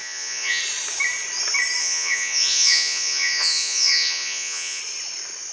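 Bush ambience: birds calling over a steady high insect drone. One bird repeats a short chirp about twice a second, and a few falling whistles come in the middle.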